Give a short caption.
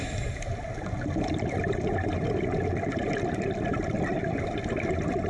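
Scuba diving heard underwater: the steady gurgle and rush of regulator exhaust bubbles.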